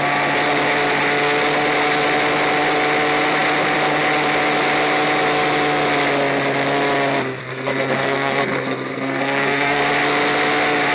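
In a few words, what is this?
kart engine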